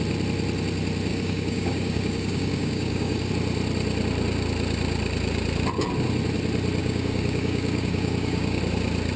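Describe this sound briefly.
1981 Ford 555 backhoe's engine running steadily from the operator's seat while the boom and ditching bucket dig. Its low note shifts a few times as the hydraulics take load.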